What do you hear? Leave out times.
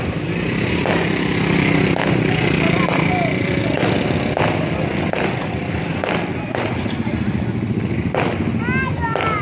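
Outdoor night-market din: motorcycles riding past, people's voices and a low steady hum.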